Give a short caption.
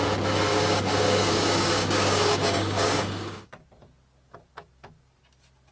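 Bench drill press running and boring into a wooden board.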